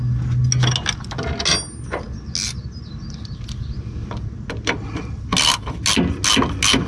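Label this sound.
ratchet wrench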